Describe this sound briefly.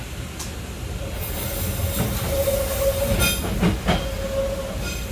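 Hanshin Railway 'Jet Car' electric train with armature-chopper control, heard from inside the passenger car while running.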